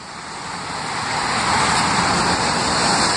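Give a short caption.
A few clicks and knocks.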